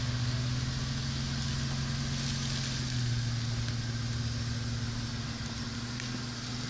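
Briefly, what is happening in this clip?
Jeep Wrangler engine running low and steady as it crawls over tree roots on a dirt trail, the revs swelling slightly a couple of times.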